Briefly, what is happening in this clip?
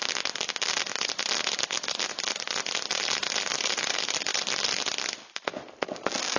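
A 24-shot consumer firework cake.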